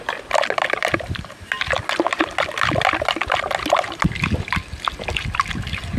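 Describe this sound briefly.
Metal spoon stirring a frothy liquid in a glass bowl: rapid clinks of spoon on glass with liquid sloshing.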